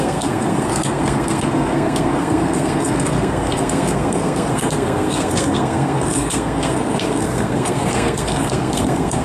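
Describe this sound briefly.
Chewing and lip smacking close to the microphone: scattered small clicks over a steady low room hum.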